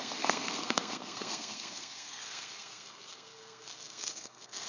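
Clear disposable plastic glove and plastic wrapping crinkling and rustling as they are handled. It is busiest in the first two seconds, with a few sharp clicks, then quieter, and picks up again near the end.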